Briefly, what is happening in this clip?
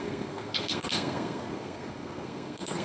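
Computer mouse and keyboard clicking: sharp, irregular clicks, often two to four in quick succession, as parts of a 3D model are selected one by one.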